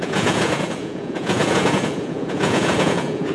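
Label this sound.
freight train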